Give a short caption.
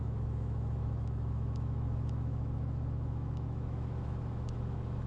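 A 2000 Chevrolet Silverado's 4.8-litre V8 cruising at highway speed, heard from inside the cab as a steady low engine and exhaust drone mixed with road noise.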